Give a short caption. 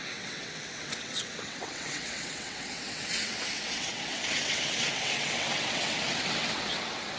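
Steady hiss of wet snow and sleet falling, with a few drips ticking now and then.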